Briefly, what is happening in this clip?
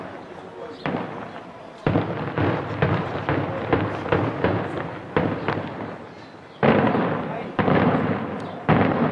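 Daytime aerial fireworks: rapid volleys of firecracker bangs and shell bursts crackling overhead.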